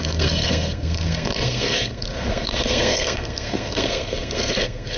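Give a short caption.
Hook-and-loop (Velcro) strip rasping and crackling as it is pressed onto and run along the stitched-in Velcro of a carpet bed liner.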